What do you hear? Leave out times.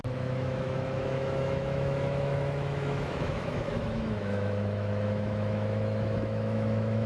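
Tuk-tuk engine heard from inside the open cab as it pulls away.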